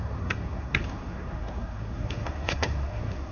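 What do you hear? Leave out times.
Scattered light clicks and taps from hands handling a plastic outlet box and its wires.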